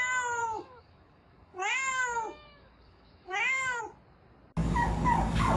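Tabby domestic cat meowing three times, each meow under a second long and rising then falling in pitch, with short quiet gaps between. About five seconds in the sound gives way abruptly to a steady background noise with faint high squeaks.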